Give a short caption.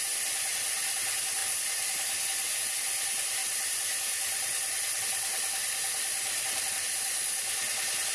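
Log sawmill running steadily as its saw carriage travels along a log, cutting a board, with a steady high whine throughout.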